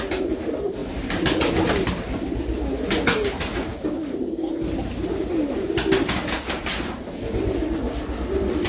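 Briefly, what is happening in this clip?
A flock of Körös tumbler pigeon cocks cooing continuously, with many calls overlapping. Short, sharp clicks come at irregular intervals.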